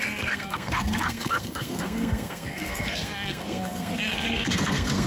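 A flock of sheep bleating faintly, many short calls overlapping one another.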